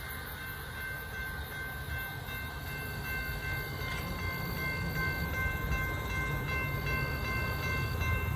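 Railroad grade-crossing warning bell ringing as a steady, high, multi-toned sound while the signals flash, stopping just before the end as the gate arm rises. A low rumble runs underneath, growing slowly louder.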